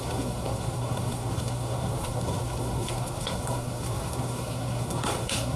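Eggs sizzling steadily in a frying pan. About five seconds in come two sharp clacks of kitchen utensils.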